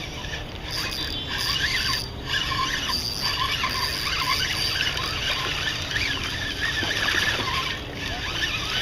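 Topwater mouse lure being reeled across a calm pond, churning the surface with a steady run of gurgling, squeaky chirps.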